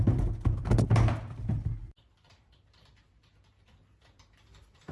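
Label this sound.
thuds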